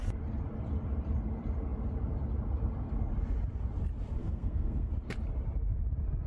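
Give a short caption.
Cars driving around a practice track in the distance, heard under a heavy low rumble of wind on the microphone.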